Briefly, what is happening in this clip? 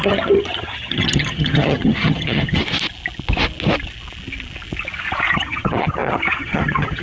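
Pool water heard through a submerged microphone: muffled sloshing and gurgling with irregular knocks and bubbling.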